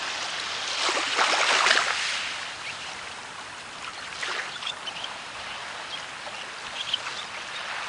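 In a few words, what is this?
waves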